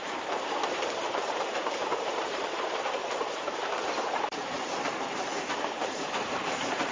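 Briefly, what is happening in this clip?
Ex-Queensland Railways D17-class steam locomotive running along narrow-gauge track, heard from on board the engine: a steady rumble and clatter of wheels and running gear.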